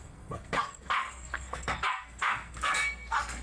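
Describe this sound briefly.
Husky giving a string of short barks and yips, about eight or nine in all.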